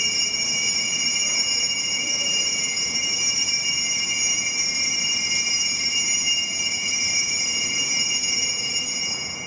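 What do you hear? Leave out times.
Altar bells shaken continuously at the elevation of the chalice, the signal of the consecration.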